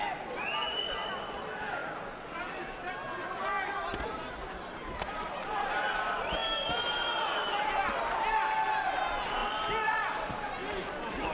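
Boxing arena crowd with men shouting over it, and a few sharp smacks of gloves landing on the body in the middle as the two boxers exchange punches up close.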